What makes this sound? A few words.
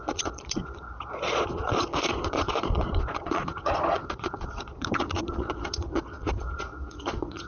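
chewing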